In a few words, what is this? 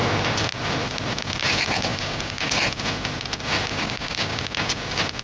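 rolling pin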